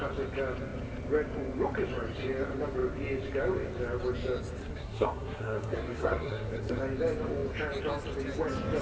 Silverstone Circuit, Towcester, UK - British Motorcycle Grand Prix 2018 ... moto three ...
British Motorcycle Grand Prix ... moto three ... free practice two ... lavalier mics clipped to a sandwich box ...
24 August 2018